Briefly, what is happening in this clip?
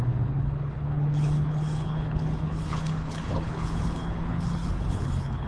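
Road traffic crossing a concrete highway bridge: a steady rumble of tyres and engines.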